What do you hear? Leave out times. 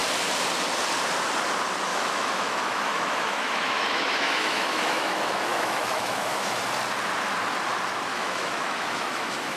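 Road traffic passing.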